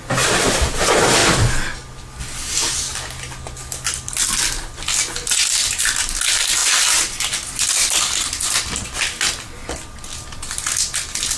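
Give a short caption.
Foil-wrapped trading card packs and their cardboard hobby box being handled: irregular crinkling and rustling with short clicks and taps as the packs are pulled out and stacked.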